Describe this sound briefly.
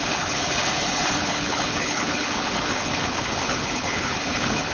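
Steady din of stainless-steel factory processing machinery and conveyors running: a dense, unbroken noise with a faint steady hum in it.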